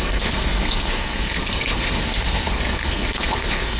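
Tarot cards being handled and slid from one hand to the other: a scatter of light clicks and taps, the sharpest ones about three seconds in, over a low steady hum.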